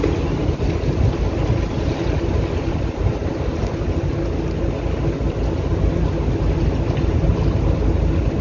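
Boat engine running steadily while under way, a continuous low rumble, with wind buffeting the microphone.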